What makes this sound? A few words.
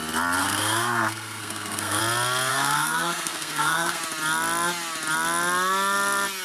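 brush cutter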